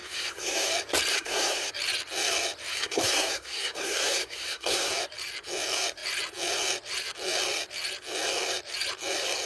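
A file being drawn across the cutters of a Husqvarna 572 XP's saw chain, about two scraping strokes a second, with a few sharp metallic clicks among them. The filing stops shortly before the end.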